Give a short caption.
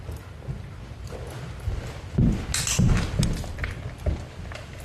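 Footsteps of a person and a German Shepherd's claws on a hardwood floor, heard as irregular thumps and sharp taps that come in clusters.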